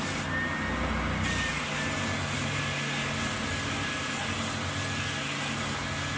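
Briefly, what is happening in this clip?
Scheppach OSM600 oscillating belt sander running, its sanding belt grinding the corner of a small piece of wood, with the dust extraction switched off. A steady motor hum with a faint high whine and an even rasp of sanding.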